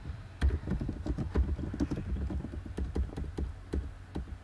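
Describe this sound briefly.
Computer keyboard being typed on close to the microphone: an irregular run of key clicks and thumps in short bursts with brief pauses.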